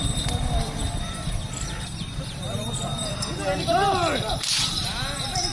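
A bullock driver's lash cracking once, sharp and loud, about four and a half seconds in. Brief arching shouted calls come just before it, all over a steady low rumble of the bull team working on the dirt track.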